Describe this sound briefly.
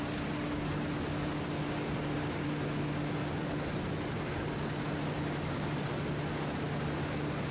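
Fire truck siren winding down.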